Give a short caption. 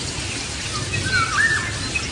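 Birds chirping over a steady background hiss.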